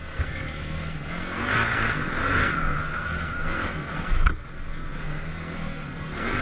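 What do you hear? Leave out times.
Yamaha WR450F's single-cylinder four-stroke engine running as the bike is ridden along a rough dirt trail, its note rising and falling with the throttle. A few sharp knocks come through along the way.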